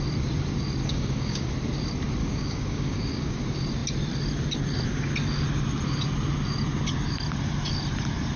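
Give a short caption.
Insects chirping steadily.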